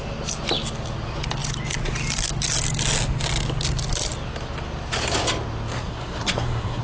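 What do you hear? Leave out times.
Butyl sealant tape being worked off its roll and pressed onto a plastic roof-fan flange.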